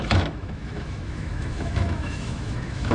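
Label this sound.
kitchen utensils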